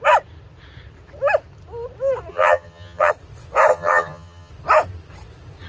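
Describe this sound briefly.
A dog barking in play, about eight short, sharp single barks at irregular spacing.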